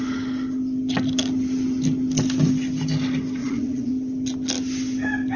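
Cockerels crowing and clucking in the background, with light clicks of small metal washers being handled and set onto bolts, over a steady low hum.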